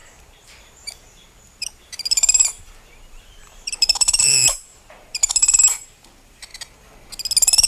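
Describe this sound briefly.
Spider monkeys calling.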